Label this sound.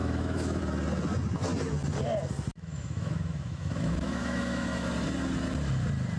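scooter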